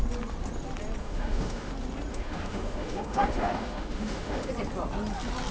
Via Federigi 55047 Querceta (LU) - Italy - A walk at the fair - Fiera di S.Giuseppe, Querceta.
A walk throug the local annual St.Joseph fair; St. Joseph is the patron saint of Querceta. Italian vendors singing, chinese vendors chatting, north african passers-by